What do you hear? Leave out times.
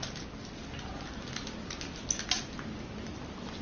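Crispy skin of smashed fried chicken (ayam geprek) being peeled and torn off by gloved hands: scattered soft crackles and wet squishes.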